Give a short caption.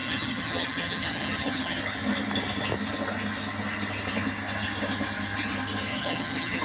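Steady running-water noise in a fish tank, with a constant low hum underneath and faint crackles.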